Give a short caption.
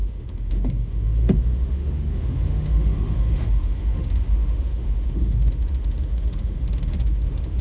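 Car driving: a steady low rumble of engine and road noise with scattered light clicks and knocks.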